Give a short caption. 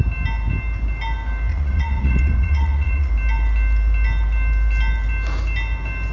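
Grade-crossing bells ringing steadily over the low rumble of an approaching diesel passenger train.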